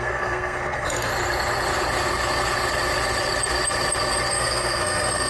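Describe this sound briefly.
Machine spindle turning a spiral reamer as it feeds down into a valve-guide bore in a Mopar 360 cast-iron cylinder head: a steady, high-pitched squealing whine of the cut, with a few short clicks along the way.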